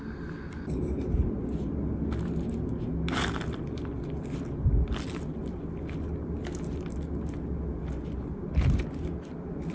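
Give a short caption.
Clear plastic salad container being handled and opened: a scatter of sharp plastic clicks and snaps.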